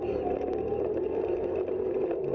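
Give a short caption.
Off-road competition car driving, heard from inside its stripped, roll-caged cabin: the engine runs loud.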